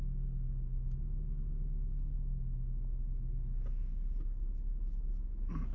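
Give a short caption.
Off-road vehicle's engine running steadily at low trail speed, a low rumble heard from inside the cab, its pitch shifting slightly with the throttle.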